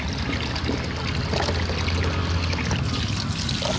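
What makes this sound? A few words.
pouring water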